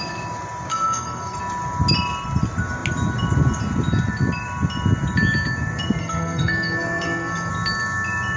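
Wind chimes ringing irregularly, several clear tones of different pitch overlapping and fading, over a low, uneven rumble that is strongest from about one and a half to six and a half seconds in.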